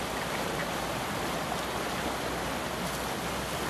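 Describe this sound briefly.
Steady rushing of river water, an even noise with no pauses.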